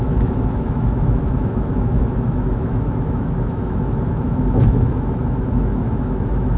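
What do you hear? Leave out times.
Car driving at steady speed, heard from inside the cabin: a steady low rumble of engine and tyres on the road, with a faint constant hum and a couple of brief knocks.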